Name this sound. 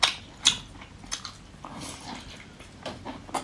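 chewing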